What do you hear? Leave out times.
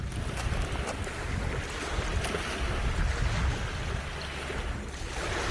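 Small waves lapping at a pebble shore, with wind rumbling on the microphone.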